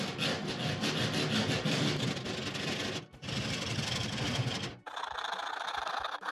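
Repeated rapid strokes of a hand tool scraping paint off metal, so that a cart wheel will slide onto its axle. The scraping is dense and continuous, breaks off briefly just before three seconds in, then goes on thinner and higher for about two seconds near the end.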